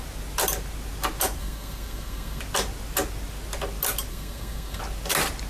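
Metal-on-metal clicks from the MADAS 9E mechanical calculator's gearing and stepped drums as it is cycled by hand: about eight sharp, irregularly spaced clicks, the loudest one near the end.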